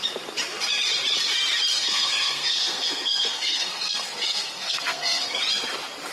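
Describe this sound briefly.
Baby monkey squealing.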